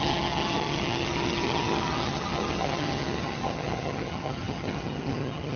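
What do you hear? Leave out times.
JR West 223-series electric trains: one pulls away with its traction-motor inverter whine climbing in pitch as it accelerates, over wheel rumble on the rails.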